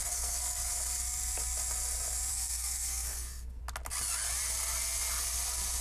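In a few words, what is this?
electric screwdriver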